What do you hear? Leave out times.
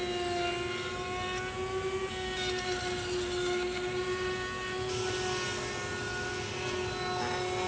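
Table-mounted wood router running at a steady high whine while its bearing-guided bit cuts the edges of wooden paddle blanks, with a rough rasping hiss that swells and fades as the wood is fed past. The whine's pitch sags slightly at moments when the bit takes more load.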